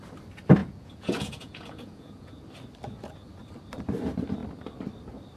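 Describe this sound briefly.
A kitten clambering from a wooden beam onto the top of a cloth curtain.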